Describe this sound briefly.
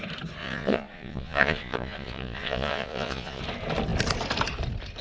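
Mountain bike rolling over a rocky dirt trail: tyres crunching on gravel and slickrock, with the frame and parts rattling and clicking over the bumps, and wind rumbling on the microphone.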